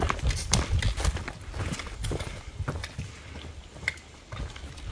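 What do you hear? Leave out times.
Footsteps of hikers on a dry, leaf-littered forest trail.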